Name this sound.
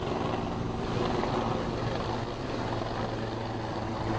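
engine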